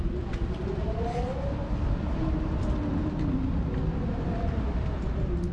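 Sailboat under way at sea: wind moaning through the rigging in several wavering tones that slowly rise and fall, over a loud steady rumble and hiss of water rushing past the hull, heard from inside the cabin.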